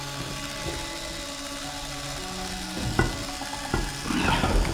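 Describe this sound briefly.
Small motor of a handheld electric corkscrew whirring in short bursts, with a few sharp clicks in between.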